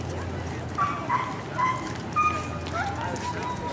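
A Samoyed giving four short high yips in quick succession, then a long drawn-out whine, over steady background chatter.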